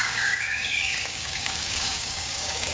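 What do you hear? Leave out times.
Floured fish pieces frying in shallow oil in a wok, with a steady, dense sizzle.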